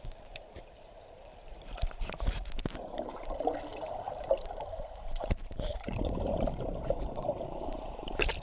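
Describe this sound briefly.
Pool water gurgling and sloshing, heard muffled through a waterproof camera that dips in and out of the water, with many small clicks and knocks from bubbles and splashes. The rushing swells and fades several times.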